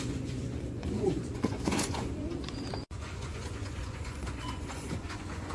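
Supermarket ambience: a steady low hum with a few faint short squeaks and light clicks of packaging being handled, broken by a brief dropout about three seconds in.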